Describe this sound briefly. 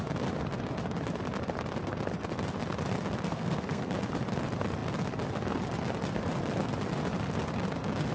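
Aerial fireworks barrage.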